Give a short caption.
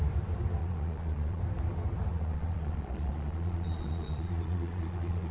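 Moving vehicle on the road: a steady low rumble of engine and tyres, with a few faint clicks.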